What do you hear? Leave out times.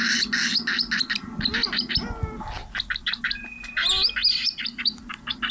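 Cockatiel calling in a long run of short chirps and squawks in quick, irregular succession, with a few brief whistled notes among them.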